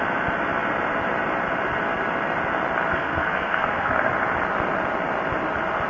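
Quicksilver ultralight's engine and propeller running steadily in cruise flight, mixed with a steady rush of wind, as heard from a camera mounted under the wing.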